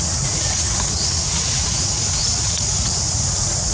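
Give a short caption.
Steady high-pitched insect drone over a forest floor, with short rising chirps repeating above it. Brief crackles of dry leaves sound as macaques shift about in the leaf litter.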